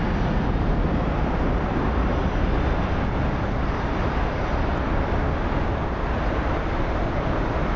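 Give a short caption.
Jet aircraft engines running at an airport: a steady, loud rushing noise with no clear pitch.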